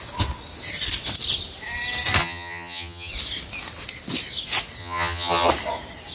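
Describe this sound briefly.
Willow rods rustling and clicking against the stakes as they are woven into a wattle fence, in scattered short bursts. A few short arching animal calls sound in the background.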